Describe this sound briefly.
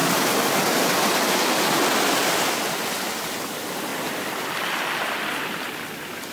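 Small waves breaking and washing up a shingle beach.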